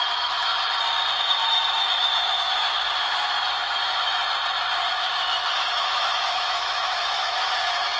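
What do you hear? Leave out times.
Broadway Limited Paragon3 sound decoder in an N scale SD70ACe model locomotive playing its diesel engine sound through the model's tiny speaker, thin and trebly, with a rattling idle.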